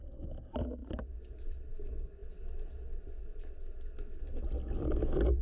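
Water rushing and rumbling over an underwater action camera as a spearfisher swims up to the surface with a speared sea bass. Two sharp clicks come about half a second in. The sound grows louder near the end, then cuts off suddenly.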